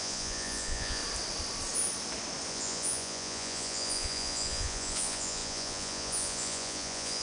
Costa Rica 6 Jungle Birds Insects
summer, hike, birds, central-america, insects, jungle